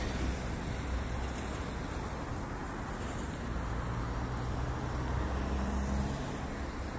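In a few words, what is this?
truck engine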